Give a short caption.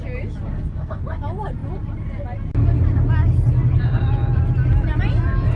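Teenagers chattering inside a moving coach bus over the steady low rumble of the bus.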